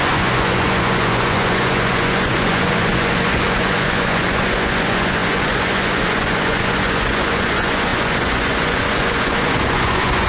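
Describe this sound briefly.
Subaru Impreza WRX's turbocharged flat-four engine running at speed on track, its note drifting slowly up and down under a heavy, steady rush of wind and road noise on the car-mounted camera's microphone.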